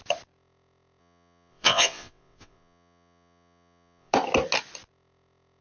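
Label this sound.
plastic building blocks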